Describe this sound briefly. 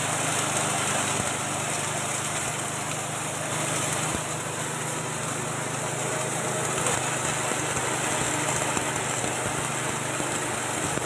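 Small 6.5 hp single-cylinder engine running steadily under load, driving a feed chopper and grinding mill, with a dense steady hiss of material being ground into fine meal.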